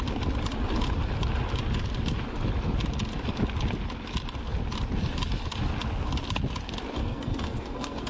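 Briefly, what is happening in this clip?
Mountain bike riding fast down a dirt singletrack: wind buffeting the microphone over the tyres rolling on packed dirt and gravel, with the bike rattling and clicking over small bumps.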